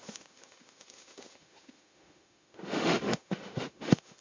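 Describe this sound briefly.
Dry fallen leaves rustling and crunching underfoot.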